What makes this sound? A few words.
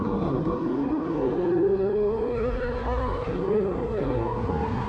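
motorcycle exhaust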